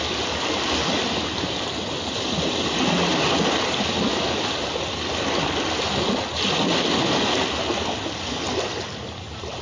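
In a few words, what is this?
water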